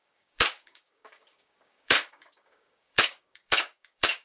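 Green-gas airsoft Glock 19 pistol fired five times in sharp, cracking shots: one about half a second in, another near two seconds, then three in quicker succession about half a second apart. Faint small ticks follow some of the shots.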